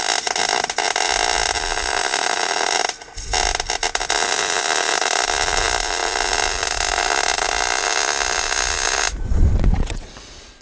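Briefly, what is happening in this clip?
Electric welding arc crackling steadily on the steel steering box mount and chassis.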